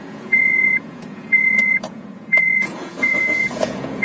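Honda Mobilio's dashboard warning chime beeping about once a second, each beep half a second long. About three seconds in the starter cranks and the four-cylinder engine catches, settling into a fast idle of around 2,000 rpm.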